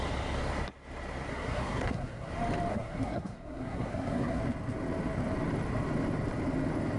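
Cockpit noise of a single-engine light aircraft on its landing roll: the propeller engine and airflow make a steady drone. The drone drops out sharply for a moment about a second in, a few short knocks follow around two to three seconds in, and a thin steady tone sounds through the middle.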